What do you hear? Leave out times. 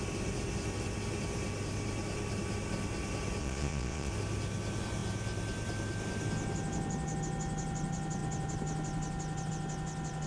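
Aircraft engines and propellers running steadily, heard inside the cabin.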